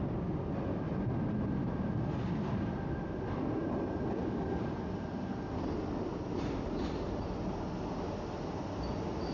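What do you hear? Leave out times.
A Tangara double-deck electric train pulls into an underground platform and brakes to a stop.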